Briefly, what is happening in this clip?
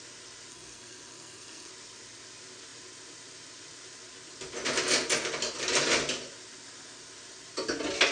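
Kitchen dishes and utensils clattering over a steady background hiss.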